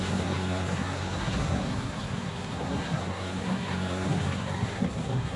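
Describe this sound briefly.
Kubota DC60 combine harvester's diesel engine running under load while the machine cuts and threshes lodged rice: a steady low drone over a broad, even mechanical noise.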